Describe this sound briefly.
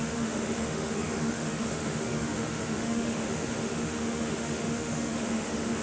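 Steady mechanical hum with a high hiss, as from a fan or air-conditioning unit running.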